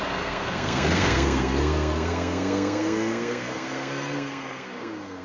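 Car engine accelerating as the car pulls away, rising in pitch about half a second in and dropping again near the end, growing fainter.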